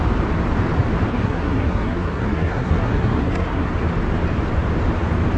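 A boat's motor running steadily, under a rush of wind and water.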